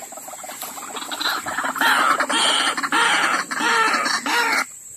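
Repeated bird-like animal calls played loud from an MP3 player used as a hunting caller, building over the first two seconds and cutting off suddenly near the end as the player is switched off.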